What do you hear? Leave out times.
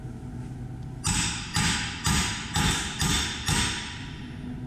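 Hammer blows on thick steel plates.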